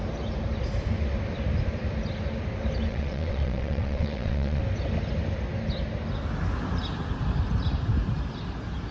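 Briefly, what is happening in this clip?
Outdoor ambience with wind rumbling on the microphone and a steady low hum during the first part.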